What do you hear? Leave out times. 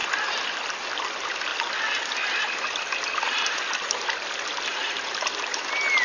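Water running and trickling steadily, with a few short, faint chirps over it.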